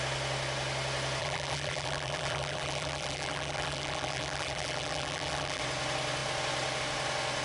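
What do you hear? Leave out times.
Rebuilt Cummins 855 Big Cam 14-litre six-cylinder diesel running steadily on an engine dyno, on diesel and still warming up. Its low note changes abruptly a few times.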